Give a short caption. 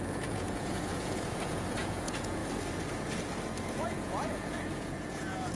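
JCB Fastrac tractor running steadily while its rear-mounted Cyclone twin-blade chopper shreds dry sunflower stalks: a steady engine drone under a dense chopping and crunching noise. It eases off gradually as the tractor pulls away.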